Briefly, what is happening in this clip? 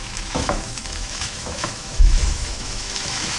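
Shredded parotta, egg and chicken sizzling in a nonstick frying pan while being stirred and scraped with a wooden spatula, with scattered scrapes and taps against the pan.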